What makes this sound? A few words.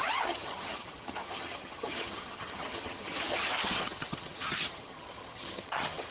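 zipper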